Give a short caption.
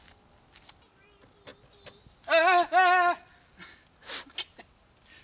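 A man's nervous, quavering whimper.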